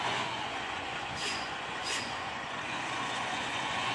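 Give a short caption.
Diesel semi-truck hauling a container trailer, its engine running as it moves slowly.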